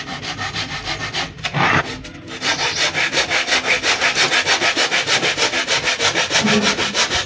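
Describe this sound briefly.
Hand saw cutting across a thin wooden beading strip, with fast, even back-and-forth strokes.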